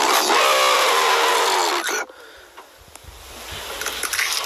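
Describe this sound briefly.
A raspy, squawking Donald Duck-style voice, unintelligible.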